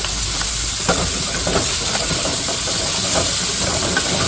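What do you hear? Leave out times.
Webfoot octopus and vegetables with red pepper paste sizzling steadily in a hot wok, with the light scrape and knock of wooden spatulas stirring them.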